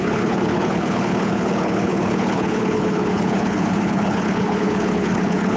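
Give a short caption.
Farm tractor engine running steadily as the tractor drives along a dirt track, heard close up from the driver's seat.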